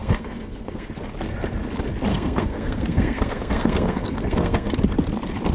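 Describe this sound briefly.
Mountain bike riding down a slick, muddy dirt trail: tyres on the wet ground under a steady low rumble, with frequent sharp knocks and rattles from the bike over the bumps.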